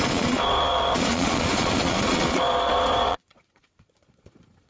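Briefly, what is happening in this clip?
Pneumatic air hammer rattling against the rusted cast iron steering-box bracket of a 1954 VW bus, in one continuous run that changes tone a few times as it is worked.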